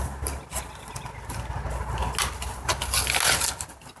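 A plastic-and-card retail package being handled and opened: crinkling and rustling with a few sharp clicks, the loudest a little past three seconds in.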